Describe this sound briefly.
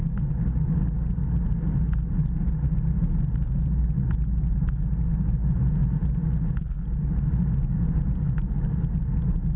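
Wind rushing over the microphone of a bike-mounted action camera on a road bicycle riding at about 25 km/h: a steady low rumble.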